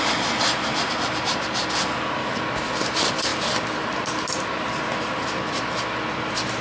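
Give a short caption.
Flat paintbrush rubbing oil paint into fabric, a dry scrubbing sound.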